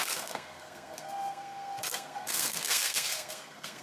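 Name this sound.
card pack wrapper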